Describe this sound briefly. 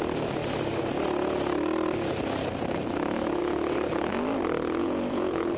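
Racing quad (ATV) engine running hard at speed on a desert dirt trail, its revs rising and falling steadily without letup, heard from an onboard mount with wind and trail noise.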